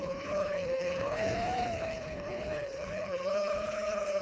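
FPV racing quadcopter's motors and propellers whining, heard from the camera on board; the pitch wanders up and down, rising about one and a half seconds in and dipping just after three seconds.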